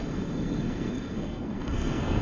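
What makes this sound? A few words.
wind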